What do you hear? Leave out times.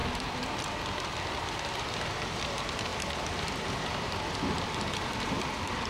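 HO-scale model train rolling along its track.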